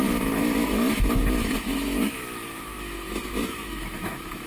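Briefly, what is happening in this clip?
Small-displacement Yamaha dirt bike engine revving up and down as it is ridden along a trail, with clattering knocks from the bike over bumps.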